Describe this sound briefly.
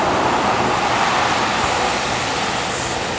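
The twin turboprop engines of an ATR 72-500 airliner running as it moves along the runway, a steady propeller drone with a thin turbine whine on top.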